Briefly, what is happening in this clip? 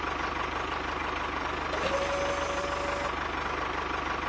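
Tractor engine running steadily at one even speed throughout.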